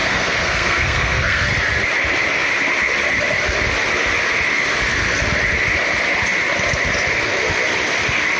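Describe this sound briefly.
Several motorcycles and cars running round the wall of a well-of-death drum together, their engines blending into one loud, steady, noisy drone with no breaks, held inside the enclosed plank drum.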